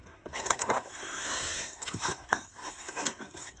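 A large taped cardboard box being handled and hauled up from the floor: rustling and scraping of cardboard with several knocks and bumps.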